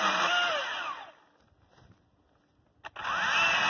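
Motorized pole pruner's motor whining up to speed and running, winding down about a second in. After a short silence it spins up again near the end.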